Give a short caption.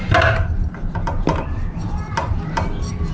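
Aluminium valve cover being handled and set against a Predator 212 engine's cylinder head: scattered metal clicks and knocks.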